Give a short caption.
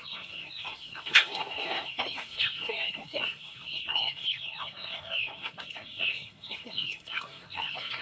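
A flock of free-range Philippine native chickens clucking and peeping continuously.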